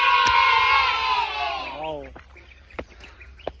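A group of people shouting together in one long, loud held yell that sinks a little in pitch and dies away about two seconds in. A single shorter call follows.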